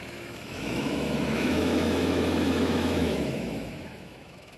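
Snowplow truck passing close by: its engine swells about a second in, holds steady, and fades away toward the end.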